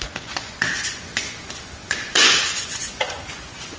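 Bare hands working loose potting mix in a plastic tub: scattered sharp clicks and scrapes, with a louder rustling shove of the mix about two and a half seconds in.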